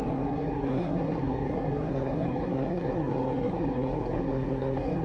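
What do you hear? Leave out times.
Detroit Diesel 12V71, a two-stroke V12, running steadily at constant revs as the Kenworth W900A cruises.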